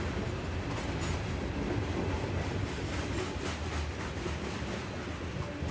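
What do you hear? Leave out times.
Freight cars of a mixed manifest train rolling past at close range: a steady rumble with a rapid clickety-clack of steel wheels over the rail joints.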